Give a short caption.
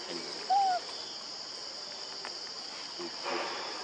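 Steady high-pitched drone of insects in the background.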